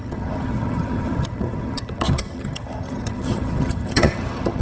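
Scattered sharp plastic clicks and snaps as a plastic pry tool levers up a pickup bed-rail trim piece, its retainer clips letting go; the loudest snap comes a little after four seconds in.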